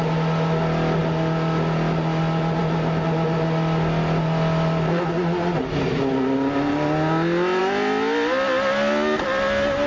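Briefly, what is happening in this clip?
Onboard sound of a Formula Renault 3.5 single-seater's race engine running at a steady pitch.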